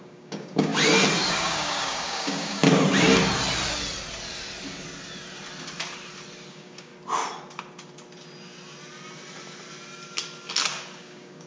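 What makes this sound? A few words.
power tool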